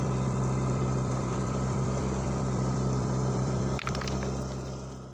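Steady drone of the engine of a dompeng gold-mining suction machine running, with one sharp click about four seconds in; the sound fades away at the very end.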